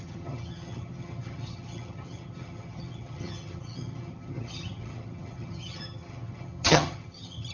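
A single sharp crack about six and a half seconds in: an arrow shot from a compound bow striking the target. Faint bird chirps come and go.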